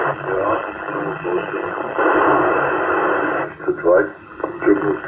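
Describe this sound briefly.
Yaesu HF transceiver's speaker giving received 27 MHz CB-band audio on channel 1: thin, narrow-band hiss and static that cuts out and comes back several times, with faint, broken voices of distant stations coming through the noise.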